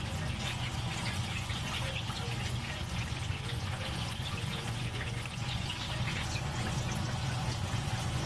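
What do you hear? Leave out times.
Large chicken cutlet deep-frying in hot oil in a commercial fryer: a steady, dense sizzle and crackle.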